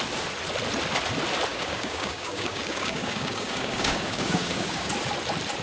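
Water splashing and churning as a mass of Nile crocodiles thrash and tear at a carcass, with a heavier splash about four seconds in.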